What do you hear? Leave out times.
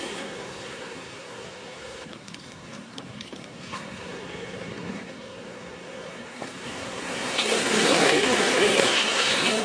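Longboard urethane wheels sliding on asphalt as riders drift a corner.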